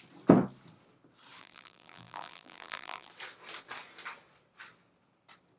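Clear plastic shrink-wrap crinkling and rustling as it is pulled off a cardboard kit box, with one loud thump about half a second in as the box knocks against the table. A few light taps of hands on the box near the end.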